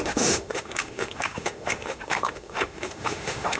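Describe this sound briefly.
Close-miked eating, with a person chewing and biting mouthfuls of curry and rice: a run of sharp crunches and wet mouth clicks.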